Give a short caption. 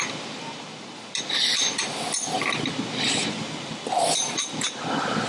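A wrench working on the bolts that hold a Model T brake drum to its drive plate as they are tightened down: irregular metal clinks and short scraping rasps.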